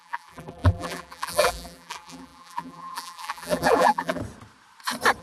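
Sped-up work sounds from screwing up drywall: about five short bursts of screw-gun whirring and clatter, sped up so that they glide and squeak.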